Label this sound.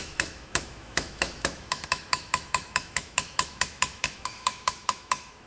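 hammer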